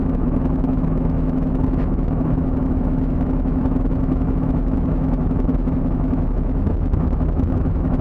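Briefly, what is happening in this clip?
Steady engine and road noise of a moving vehicle heard from inside the cabin.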